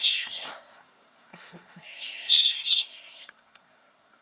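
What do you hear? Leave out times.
Pet birds calling: two bursts of budgie chatter, with a few loud, sharp squawks over them.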